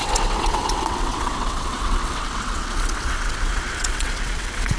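Hot water poured from a kettle into a metal camping mug of instant oatmeal: a steady splashing trickle whose pitch rises slowly as the mug fills.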